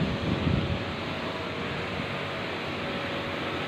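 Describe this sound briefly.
Steady rushing hiss of a water spray washing a refrigeration condenser coil, over a faint steady machine hum.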